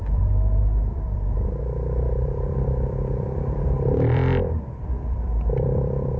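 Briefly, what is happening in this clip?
Off-road vehicle's engine running as it drives across loose sand and pea gravel, heard close from a hood-mounted camera. Its steady drone fades and returns a few times.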